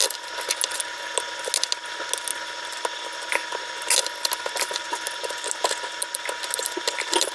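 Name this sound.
heat gun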